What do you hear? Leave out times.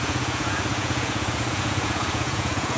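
Quad bike (ATV) engines idling steadily.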